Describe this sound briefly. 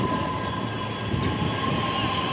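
Ivolga electric multiple-unit train approaching and running close past, its wheels rolling loudly on the rails with high squeals that slide down in pitch.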